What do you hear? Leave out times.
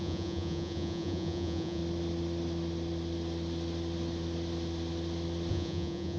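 Boat engine running at a constant speed, a steady drone that never changes pitch, over a continuous hiss.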